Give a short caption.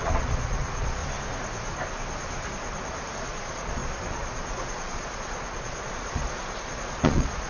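Cloth wiping a whiteboard: a faint, steady rubbing hiss.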